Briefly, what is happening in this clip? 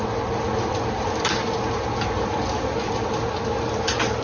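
Sliced hotdogs frying in a skillet, with a steady sizzle and scattered sharp clicks as a slotted spatula turns them in the pan.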